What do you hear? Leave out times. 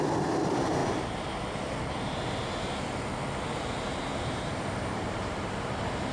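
Jet engines of a Boeing 737 taxiing close by, a loud steady whine and rush.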